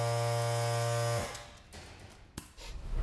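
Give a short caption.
Steady electric motor hum from a portable air compressor running.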